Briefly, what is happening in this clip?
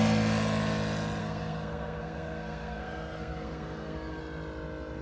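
Saito FG-60R3 three-cylinder four-stroke radial petrol engine of a 1/5 scale RC Focke-Wulf 190 D9 model in a low flyby.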